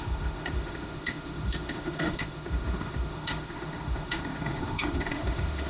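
Hand-cranked vertical sausage stuffer being cranked to drive its piston plate down into the meat canister: scattered clicks and knocks from the gearing and crank, one louder knock a little over one and a half seconds in, over a steady low hum.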